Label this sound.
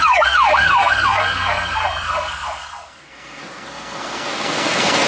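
siren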